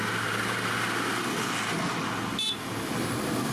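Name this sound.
tractor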